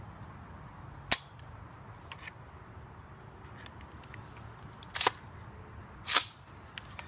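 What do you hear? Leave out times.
Palmetto State Armory PTAC AR-15 rifle in 5.56/.223 fired semi-automatically.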